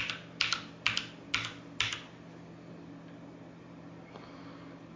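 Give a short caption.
HyperX Alloy FPS mechanical keyboard with Cherry MX switches, typed on in a keyboard sound test.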